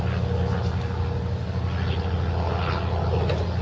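A steady low engine drone, with a few faint light clicks toward the end.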